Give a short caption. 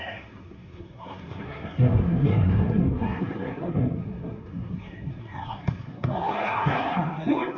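Volleyball rally: sharp thuds of the ball being struck, with men's voices shouting.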